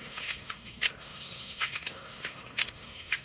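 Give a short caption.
Revell mini RC car driving on a wooden parquet floor: a faint, steady, high whir from its tiny electric motor and gears, with irregular small clicks throughout.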